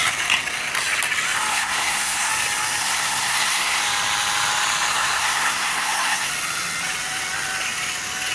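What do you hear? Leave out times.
Battery-powered toy train engines running on wooden track: a steady motor whine with wheels rattling along the rails and a few sharp clicks.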